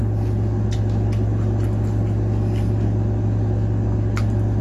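A plastic fork on a plate of food, making a few faint scattered clicks and taps as it cuts and scoops rice, over a steady low hum.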